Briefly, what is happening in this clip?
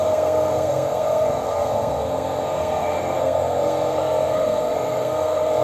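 A steady mechanical hum with a high, even whine that holds one pitch and does not rise or fall.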